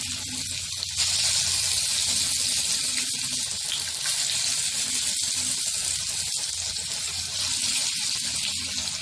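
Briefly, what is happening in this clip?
Dal vada (lentil fritters) frying in hot oil in a kadai.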